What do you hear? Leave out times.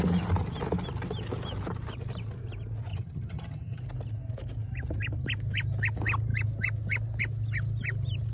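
Newly hatched Pekin ducklings peeping in rapid runs of short, high peeps, which come in three spells.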